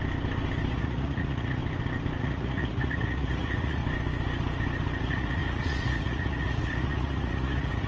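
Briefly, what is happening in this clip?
Heavy diesel truck engine running, a straight-piped Detroit Series 60 in a Kenworth.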